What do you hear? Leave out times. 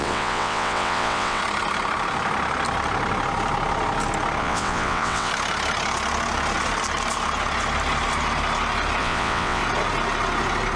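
International DT466 inline-six diesel engine idling steadily.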